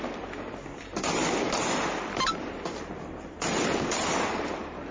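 Fireworks and firecrackers going off: about half a dozen sharp bangs at uneven intervals, each trailing off in a long echoing rumble, over a continuous crackle of distant explosions.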